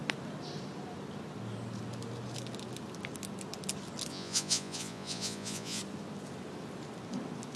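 Fox squirrel gnawing a fibrous green stalk: sharp clicks and snaps of its teeth tearing the fibres, coming in a quick run through the middle of the clip, with sparser nibbling clicks before and after.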